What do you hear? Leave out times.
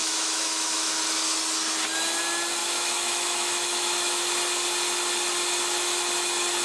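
Hoover Turbo Power 1000 upright vacuum cleaner's motor running with a steady whine. Its pitch steps down and back up several times as its AutoSense control switches between power settings.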